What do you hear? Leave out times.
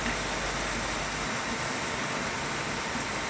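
MTWBS1300R-R two-head wide belt sander running steadily while a veneer-laminated board passes through it for a test sanding pass, an even rushing machine noise.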